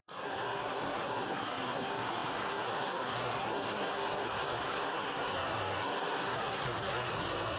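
Steady rain falling, a dense even hiss of water, beginning abruptly a moment in.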